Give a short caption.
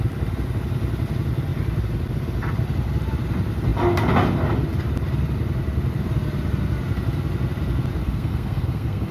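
Hitachi EX130 amphibious excavator's diesel engine running steadily as the machine crawls off a low-loader trailer on its pontoon tracks, with several metallic clanks.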